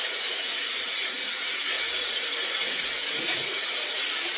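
Kitchen faucet running steadily into a stainless steel sink, a constant hiss and splash of water while dishes are washed under it.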